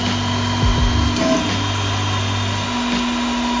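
A 3D printer's control-panel buzzer gives one short high beep as its rotary knob is pressed. The printer's motors then run with a low steady hum for almost three seconds before stopping, under a constant fan hum.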